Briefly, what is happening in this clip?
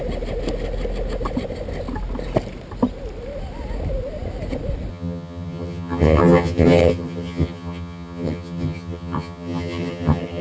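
Footsteps scuffing and crunching over rocky ground.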